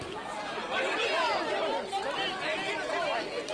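Several voices shouting and calling over one another, continuously, as open play goes on in a rugby match.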